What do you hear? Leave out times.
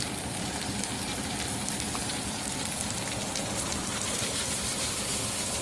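Soy meat chunks frying in oil and sauce in a pan, a steady sizzle full of fine crackles.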